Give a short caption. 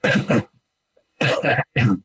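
A person coughing and clearing their throat: two pairs of short, harsh coughs.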